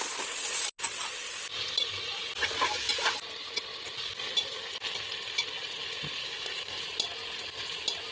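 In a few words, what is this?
frying food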